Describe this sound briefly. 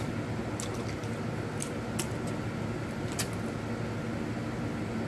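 Close-up eating sounds from chewing chicken wings and sucking sauce off fingers: scattered short clicks and smacks over a steady low room hum.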